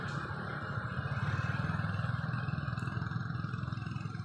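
A motor vehicle's engine running steadily with a low rumble.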